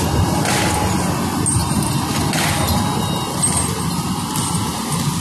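Diesel engine of a Cat 525D grapple skidder running steadily as it drags a large oak log, getting slightly quieter as it pulls away. Two sharp cracks stand out, about half a second in and about two and a half seconds in.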